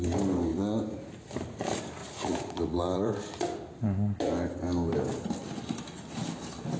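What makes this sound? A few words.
compressed air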